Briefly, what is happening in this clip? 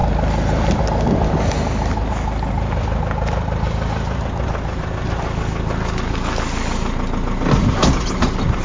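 Nissan Figaro's 1.0-litre turbocharged four-cylinder engine idling steadily. A few sharp clunks break in.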